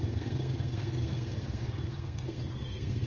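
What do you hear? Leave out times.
A small motorcycle engine runs steadily with a low rumble, and distant voices chatter over it.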